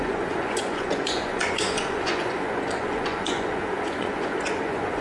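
Light, scattered clicks and ticks of eating at a table, over a faint steady room background.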